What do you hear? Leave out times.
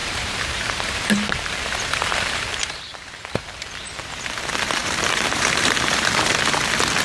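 Steady rain falling, with sharp single drop hits scattered throughout.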